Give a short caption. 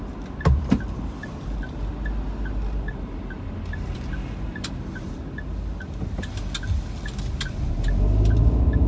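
Car cabin sound.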